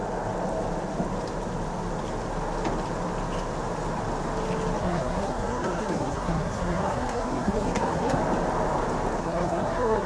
Vyžuonos, Lithuania, inside the rain pipe
Abandoned distillery. Microphones in the rain pipe.
Utenos apskritis, Lietuva, 2 November 2020